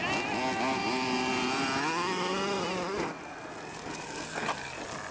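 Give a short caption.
Small two-stroke engine of a radio-controlled monster truck revving up and down as it drives, its pitch rising and falling with the throttle.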